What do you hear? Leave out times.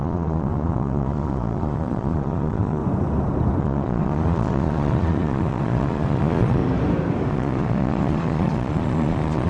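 Scania K400 coach's diesel engine running steadily as the double-decker bus drives past, a constant low engine drone.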